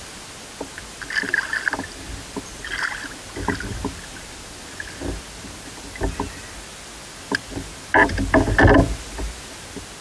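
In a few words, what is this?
kayak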